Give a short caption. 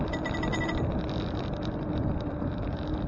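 Riding noise on a moving bicycle.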